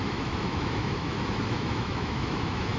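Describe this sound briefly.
Steady rush of a fast creek's white water, constant and even throughout.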